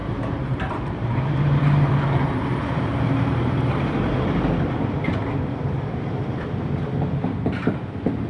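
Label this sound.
vehicle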